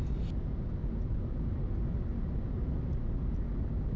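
Steady road noise inside a car cruising at speed on a concrete expressway: tyre and wind noise, heaviest in the low end, with no changes.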